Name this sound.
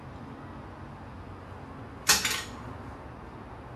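object impact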